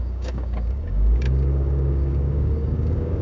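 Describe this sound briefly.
Mitsubishi Lancer Evolution driving on a disused road: a steady low engine and road rumble with scattered sharp clicks and knocks.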